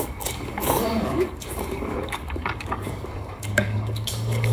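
A man slurping rice noodles from a bowl of fish noodle soup and chewing them, with short slurps around the first second and again near the end.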